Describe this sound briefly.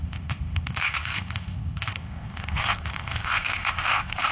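Layers of a plastic 3x3 twisty puzzle cube with push-on tiles being turned by hand.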